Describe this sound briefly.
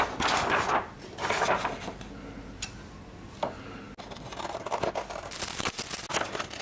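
Scissors snipping through a sheet of paper to cut out a template, with intermittent paper rustling and crinkling as the sheet is handled.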